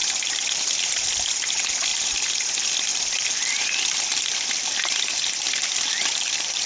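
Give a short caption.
Small waterfall trickling and splashing into a shallow rocky brook, with a steady high drone of cicadas behind it.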